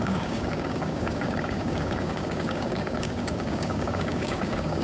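Pot of mung bean soup simmering on the stove, its surface bubbling with a steady run of small pops and clicks.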